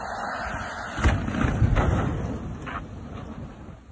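Low rumble of a semi truck sliding past on an icy highway, with two loud thumps about one and two seconds in and a lighter one near three seconds; the sound fades off toward the end.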